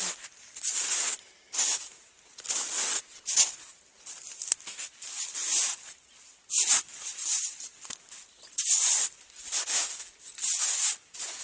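Footsteps crunching through wet, thawing snow and dry grass: an irregular crunch about once or twice a second, with a couple of sharper clicks near the middle.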